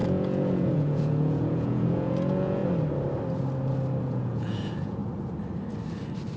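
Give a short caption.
Kia Stinger GT-Line's turbocharged four-cylinder engine revving up under hard acceleration.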